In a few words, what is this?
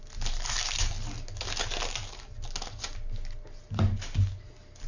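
card pack wrapper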